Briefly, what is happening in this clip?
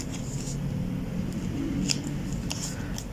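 Small pointed scissors snipping through craft foam sheet, a scattering of short, sharp snips, over a faint steady low hum.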